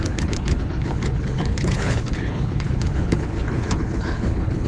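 A boat motor idling with a steady low rumble, overlaid by scattered sharp clicks and knocks.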